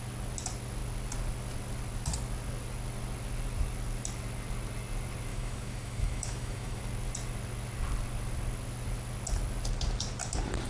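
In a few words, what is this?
computer mouse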